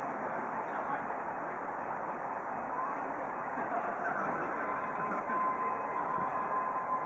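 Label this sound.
players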